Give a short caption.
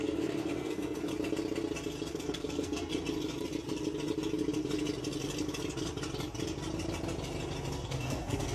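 Outboard motor, its cowling off, running steadily.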